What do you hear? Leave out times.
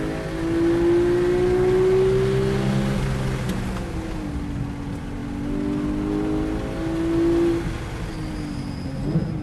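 Porsche GT3's naturally aspirated flat-six engine heard from inside the cabin under hard track driving, its pitch climbing repeatedly as it accelerates and dropping back at each gear change or lift for a corner.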